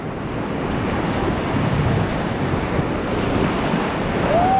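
Rushing whitewater of a river rapid, growing gradually louder as the raft drifts toward it, with wind on the microphone. A brief rising-and-falling voice call about four and a half seconds in.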